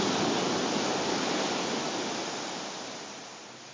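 Sea washing onto a pebble beach: a rushing hiss that swells around the start, then slowly fades over the next few seconds.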